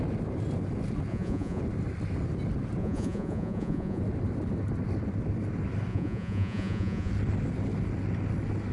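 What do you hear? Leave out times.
International Harvester 5288 tractor's six-cylinder diesel engine running steadily under load while pulling a six-bottom moldboard plow.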